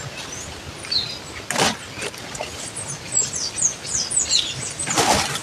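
A single sharp chop of a brush sickle blade about two seconds in, with small birds chirping in short, quick falling notes and a brief rustling swish near the end.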